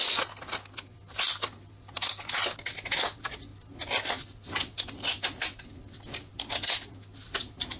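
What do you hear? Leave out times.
Steel twist drill bits and 3D-printed PLA drill holders being handled: a string of irregular short clicks and rattles as the bits are slid into the holder's holes and the lid is turned on its ball detent.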